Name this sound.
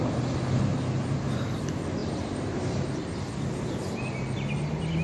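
engine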